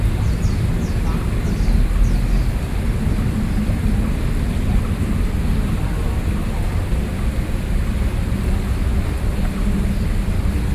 Taipei Botanical Garden - Hot and humid afternoon
Hot and humid afternoon, in the Botanical Garden, Sony PCM D50 + Soundman OKM II
Taipei City, Taiwan